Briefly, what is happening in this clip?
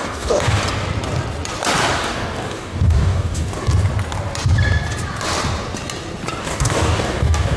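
Badminton rally: repeated sharp racket strikes on the shuttlecock, with short squeaks of shoes on the court mat.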